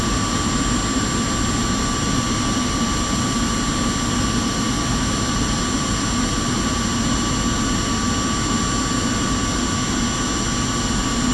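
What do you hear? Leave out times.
Airliner cabin noise during descent: steady engine drone and rushing airflow, with a few thin, steady whining tones on top.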